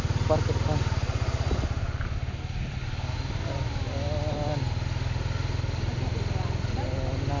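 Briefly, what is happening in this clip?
Honda CB150X motorcycle's single-cylinder engine running under way, a steady low drone mixed with wind rumble on the microphone.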